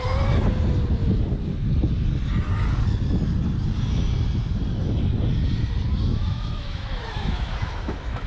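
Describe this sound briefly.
Radio-controlled cars driving round an asphalt course, their motors whining and swooping up and down in pitch as they speed up and slow down, over a steady low rumble.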